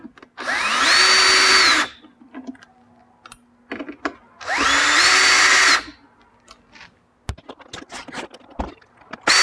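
Cordless drill/driver whirring twice, each run rising in pitch as the motor spins up and then holding steady for about a second and a half, backing out the Phillips screws of an electric unicycle's shell. Light clicks in between.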